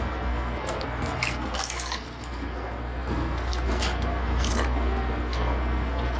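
Crunching bites and chewing of crispy deep-fried chicken skin, with a handful of sharp crackles. Behind it, the steady hiss of heavy rain.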